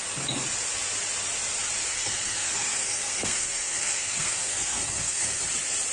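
Diced chicken breast, red onion and grated garlic sizzling in olive oil in a stainless steel pan, a steady high hiss. A wooden spoon stirring them makes a few light scrapes and knocks against the pan.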